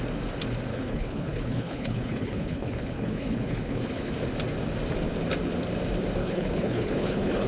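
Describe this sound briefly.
Car engine and tyre noise on a wet road heard inside the cabin.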